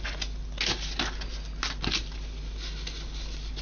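Paper and card rustling as hands handle journal pages and slide small cards out of a paper pocket, with a few sharp crinkles about one and two seconds in. A steady low hum runs underneath.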